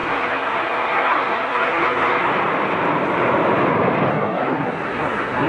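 Formation of Aermacchi MB-339 PAN jet trainers flying overhead, their Viper turbojet engines making a loud, steady jet noise.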